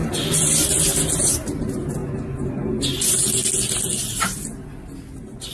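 Water jetting from a garden-hose spray nozzle and splashing onto wet concrete, a steady rush with a higher hiss that comes and goes in spells.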